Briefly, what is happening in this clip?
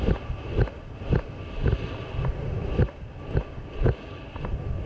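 Racehorse galloping on a soft dirt track.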